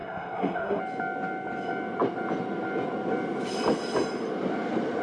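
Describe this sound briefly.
Japanese level-crossing warning bell ringing steadily and repeatedly while a Choshi Electric Railway train passes over the crossing, with a rumble and sharp clicks of wheels over the rail joints.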